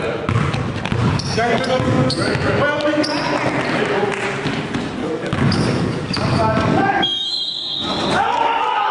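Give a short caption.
Basketball dribbling on a gym floor, with voices echoing through the large hall.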